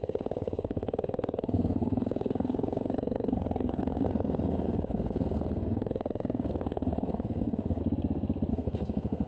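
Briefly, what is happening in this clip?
2009 Honda CRF230L's single-cylinder four-stroke engine running under way, its pitch rising and falling with the throttle.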